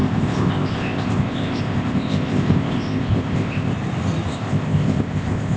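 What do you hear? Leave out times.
Amusement-park ride train running along its track, heard from on board: a steady, loud running noise of the car's wheels on the rails that does not let up.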